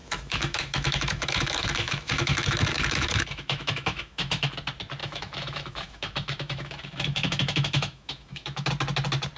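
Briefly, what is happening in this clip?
Corsair K55 membrane keyboard being typed on.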